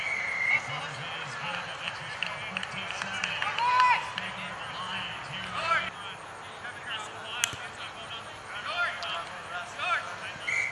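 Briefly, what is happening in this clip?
Distant shouts and calls from rugby players and sideline spectators carrying across an open field, irregular and scattered.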